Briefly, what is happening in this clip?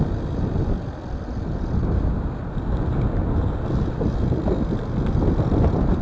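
Wind rushing over a chest-mounted camera's microphone as a bike rolls over asphalt, with tyre rumble rising and falling and a few sharp knocks.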